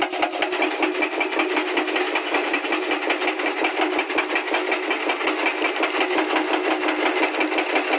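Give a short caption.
Hydraulic rock breaker on a Hyundai crawler excavator hammering rock in rapid, evenly spaced blows, over a steady hum.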